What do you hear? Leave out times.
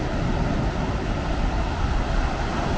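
Baltic Sea surf washing onto a sandy beach.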